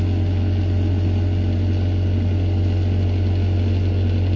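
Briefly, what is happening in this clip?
A steady low machine hum, like a motor idling, that holds unchanged throughout.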